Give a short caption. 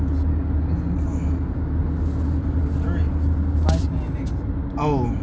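Steady low rumble of a car driving, heard from inside the cabin, with muffled, indistinct voices now and then.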